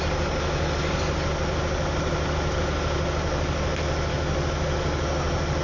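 Steady low hum, with a single sharp click about four seconds in.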